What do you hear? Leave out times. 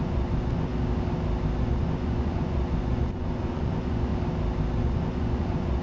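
Steady machine hum with rushing air from laboratory equipment and ventilation, holding one low drone throughout.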